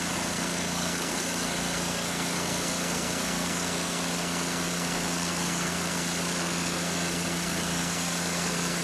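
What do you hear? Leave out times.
TimberKing 1600 portable band sawmill running steadily under load as its band blade cuts through an oak log.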